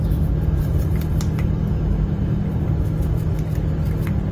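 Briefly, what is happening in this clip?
Spice shaker shaken over raw chicken breasts: scattered light clicks and rattles of the shaker and its cap.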